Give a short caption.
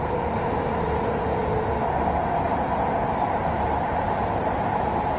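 In-car running noise of a Kawasaki Heavy Industries C151 metro train under way: a steady loud rumble of wheels on rail with a hum.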